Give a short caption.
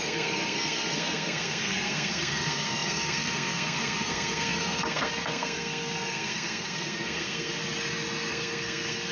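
Vacuum cleaner running steadily with a constant whine, sucking through a homemade bucket cyclone separator as its wand picks up debris off a concrete floor.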